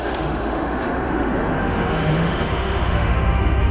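A car engine running as the vehicle drives up, a steady rumble growing slightly louder.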